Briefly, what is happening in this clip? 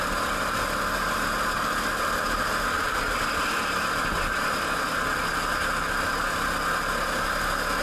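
Go-kart engine running at racing speed, a steady drone whose pitch rises and falls slightly as the kart goes through the corners.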